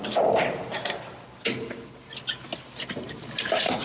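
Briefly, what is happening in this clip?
Scattered metal clicks, rustles and short scrapes of a PTO driveshaft yoke being handled and slid onto a tractor's 540 rpm PTO shaft.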